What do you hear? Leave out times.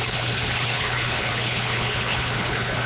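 New York strip steaks frying in butter with garlic and onion in a cast iron skillet, giving a steady sizzle, over a steady low hum.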